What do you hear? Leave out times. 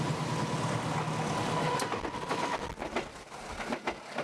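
Passenger train passing close by: the diesel locomotive's steady engine drone grows louder as it approaches.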